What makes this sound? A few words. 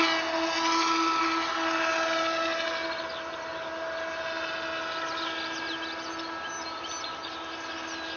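RC plane motor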